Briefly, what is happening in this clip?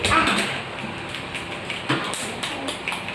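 Scattered small clicks and crackles of boiled balut eggshells being cracked and peeled by hand, with people talking at the table.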